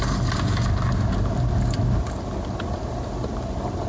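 Car engine idling, a steady low hum heard inside the cabin, a little quieter about two seconds in, with a few light clicks.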